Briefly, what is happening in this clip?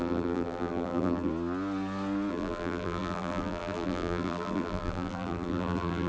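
Honda CRF250RX dirt bike's single-cylinder four-stroke engine revving under hard riding.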